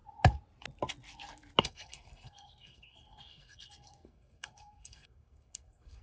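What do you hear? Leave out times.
Wooden pestle pounding garlic and ginger in a wooden mortar.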